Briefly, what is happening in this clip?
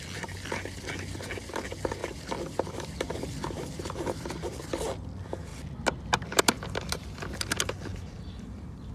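Hands at work in a car's engine bay, refitting a MAP sensor on the intake manifold.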